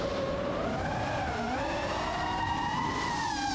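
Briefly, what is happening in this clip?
GEPRC Mark 5 FPV quadcopter's motors whining, the pitch rising and falling continuously with the throttle.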